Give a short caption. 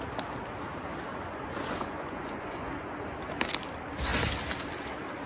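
Hands digging through a pile of crumbly rotten wood to search for worms.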